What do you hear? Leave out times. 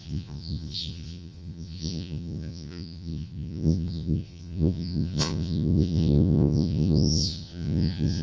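Wind buffeting the microphone in uneven gusts.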